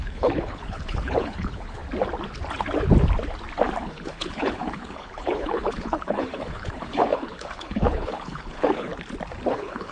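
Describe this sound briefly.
Canoe paddle dipping and pulling through calm creek water in uneven strokes, with splashes and drips, and several louder low bumps along the way.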